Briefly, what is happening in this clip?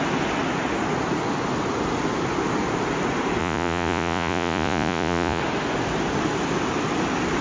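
Steady rush of a rocky mountain stream running over small cascades.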